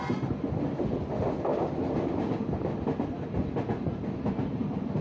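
Passenger train running at speed, heard from aboard: a steady rumble with wheels clattering over the rail joints.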